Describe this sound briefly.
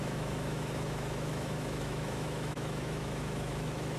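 An engine running steadily at a constant speed, a loud, even drone.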